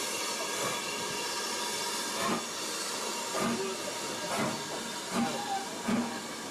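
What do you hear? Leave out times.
BR Standard Class 4 4-6-0 steam locomotive No. 75078 working a train.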